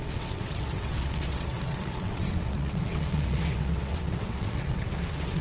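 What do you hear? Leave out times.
A steady low rumble runs throughout, with faint crinkling and squelching from plastic-gloved hands squeezing spicy crab onto rice.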